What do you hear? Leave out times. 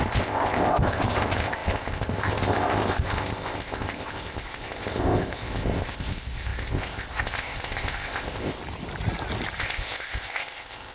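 Bicycle ridden over a dirt and gravel path, with wind on a handlebar-held phone microphone and tyre and frame rattle.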